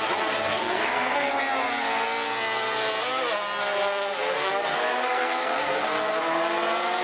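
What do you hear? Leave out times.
800 cc four-stroke MotoGP race bikes accelerating out of pit lane onto the track, several engine notes overlapping, each rising and dropping as the riders change gear.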